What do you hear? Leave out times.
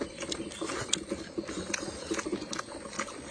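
Close-up eating sounds: wet chewing and lip smacking on rice noodles and shrimp, a steady run of small sharp clicks.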